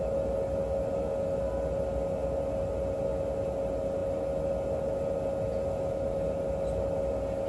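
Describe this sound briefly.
Accretech UF2000 wafer probing machine running while it loads a wafer: a steady hum with a strong mid-pitched tone and a fainter higher one.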